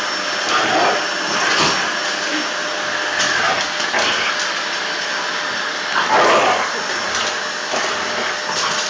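Vacuum cleaner running steadily, a noisy rush with a thin steady whine, its hose nozzle held at a dog. Short louder outbursts break over it several times as the dog goes at the nozzle, the loudest about six seconds in.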